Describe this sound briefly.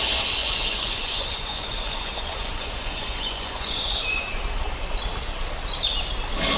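Sanding block rubbing along the rough edge of a weathered wood block, a scratchy rasp in a few stretches, with birds chirping in the background.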